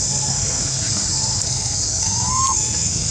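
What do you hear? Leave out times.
Steady high-pitched insect chorus.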